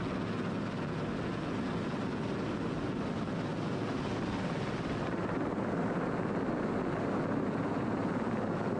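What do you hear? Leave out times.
Helicopter hovering close overhead, its rotor and engine noise loud and steady.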